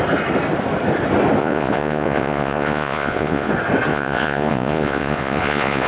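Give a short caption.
Union Pacific 844, a 4-8-4 steam locomotive, running past with its train.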